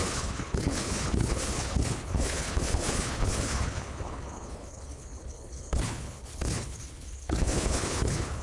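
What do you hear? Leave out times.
Zapał IC25-64-2 compound fireworks cake firing 25 mm shots in rapid succession: a dense run of launch thumps and star bursts.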